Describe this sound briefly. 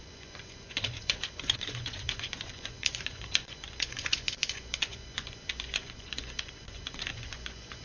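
Typing on a computer keyboard: several bursts of rapid key clicks with short pauses between them.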